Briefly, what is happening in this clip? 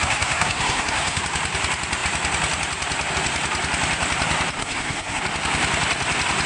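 Diesel-driven mobile corn sheller running steadily while it shells maize cobs. The engine and threshing drum make a loud, even beat of rapid pulses.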